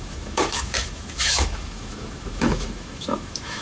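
A few light clicks and taps of a plastic ink pad case and a clear acrylic stamp block being handled on a table, with a brief rustle about one and a half seconds in.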